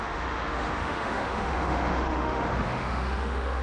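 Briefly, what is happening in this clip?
Road traffic, with cars passing, as a continuous outdoor roar with a heavy low rumble underneath and a few short knocks.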